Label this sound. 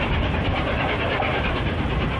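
steam locomotive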